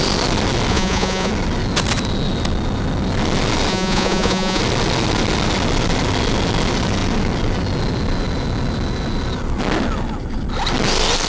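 Wind rushing and buffeting over an onboard microphone on a Freewing F-5 model jet in fast flight, with a faint high whine from its electric ducted fans. The rush eases briefly about nine and a half seconds in.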